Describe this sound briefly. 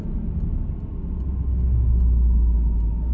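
A five-seat gasoline car driving in traffic, heard from inside the cabin.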